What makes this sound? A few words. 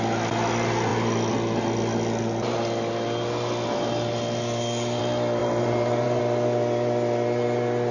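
leaf blower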